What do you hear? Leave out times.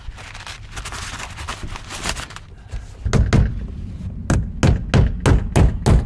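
Claw hammer driving roofing nails through an eaves support tray into a fascia board.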